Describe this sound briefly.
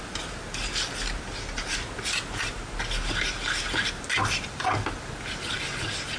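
Small plastic fork stirring a thick candy noodle paste in a plastic tray, scraping and tapping against the tray in quick, irregular strokes.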